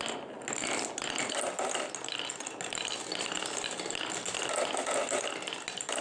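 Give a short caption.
Several glass marbles rolling along grooved wooden marble-run tracks.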